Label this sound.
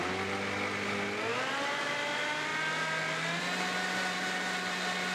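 blender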